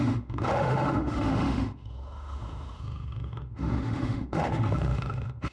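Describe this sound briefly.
A male lion roaring in a long bout of deep roars and grunts with short pauses between them.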